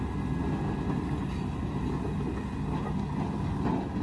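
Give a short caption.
Large Volvo crawler excavator's diesel engine running steadily under load, with rock clattering and knocking as its bucket digs through broken stone, a few louder knocks standing out.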